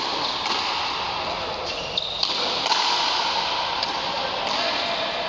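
Frontenis rally: the ball cracking off rackets and the front wall, a sharp hit roughly every second, irregularly spaced and echoing in a large hall, over steady background noise.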